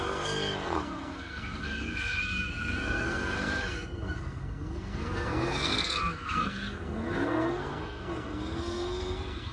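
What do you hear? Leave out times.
Dodge SRT and Scat Pack V8 engines revving up and down in repeated swells as the cars spin donuts, with the tyres squealing against the pavement.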